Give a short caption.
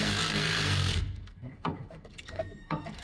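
Cordless electric ratchet running steadily as it spins out an 8 mm bolt holding the fuel pump control module to the frame.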